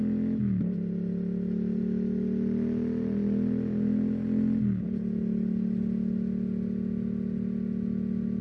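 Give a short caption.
Yamaha MT-07's 689 cc parallel-twin through an Akrapovic full exhaust system.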